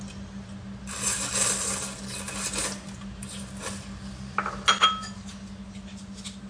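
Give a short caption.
Ramen noodles being slurped from bowls, with chopsticks and ceramic dishes clinking.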